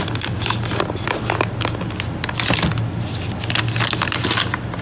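Paper-and-plastic sterilization pouch being handled, crinkling and rustling with irregular light clicks, busiest about four seconds in.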